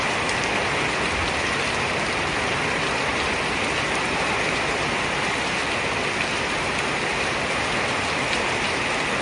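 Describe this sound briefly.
Steady rain falling on brick paving, a parked car and the leaves of potted plants, an even hiss with scattered closer drop hits.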